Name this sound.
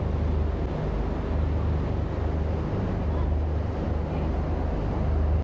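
boat engine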